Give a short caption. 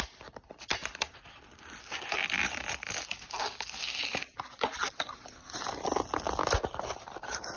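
A Hot Wheels short-card blister pack torn open by hand. A few sharp clicks and cracks of the plastic blister come first.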